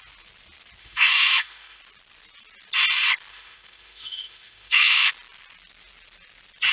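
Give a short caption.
Barn owl hissing 'snoring' calls.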